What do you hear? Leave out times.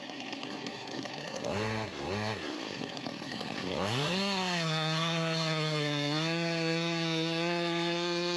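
Husqvarna 562 XP two-stroke chainsaw making cuts in wood.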